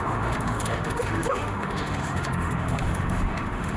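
A hound gives a short whine about one and a half seconds in, over outdoor background noise, with the light jingling of collar tags and faint voices.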